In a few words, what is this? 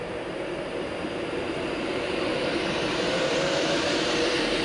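electric train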